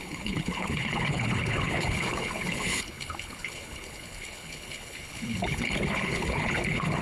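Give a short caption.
A scuba diver breathing through a regulator underwater.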